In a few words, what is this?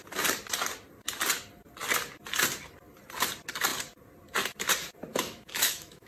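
items on shelf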